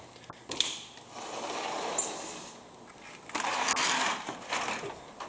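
A sliding glass patio door rolling and rattling in its track, with a sharp latch click about half a second in and a second stretch of rattling about three and a half seconds in.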